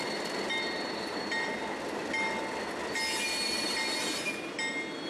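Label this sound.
train wheels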